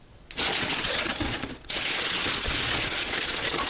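Packing paper crumpling and rustling as a hand digs through a cardboard shipping box, starting about half a second in with a short break near the middle.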